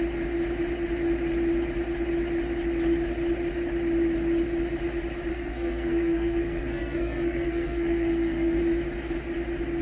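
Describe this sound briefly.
The 1978 Autocar dump truck's 400 Cummins diesel running at a steady idle, with a constant hum over its low rumble, while the pup trailer's dump box is lowered.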